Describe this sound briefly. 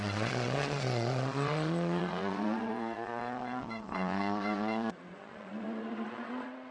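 Peugeot hatchback rally car's engine revving hard as the car drives through corners. The pitch climbs with each burst of throttle and drops sharply at each lift or gear change, in several separate runs cut one after another.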